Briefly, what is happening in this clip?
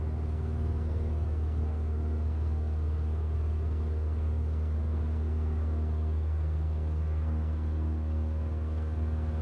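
Cessna 172's piston engine and propeller running steadily at full takeoff power, heard inside the cabin during the takeoff roll and climb-out.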